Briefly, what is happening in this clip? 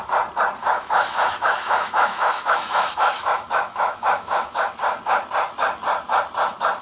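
Steam locomotive sound from an H0n3 Colorado & Southern Mogul model.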